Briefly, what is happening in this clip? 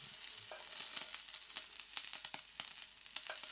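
Cubes of A5 Japanese wagyu sizzling on a hot plate as their fat renders out, with scattered crackles and pops.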